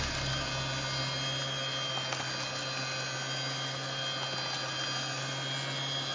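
Electric hand mixer running steadily, its beaters whipping an egg batter in a stainless steel bowl.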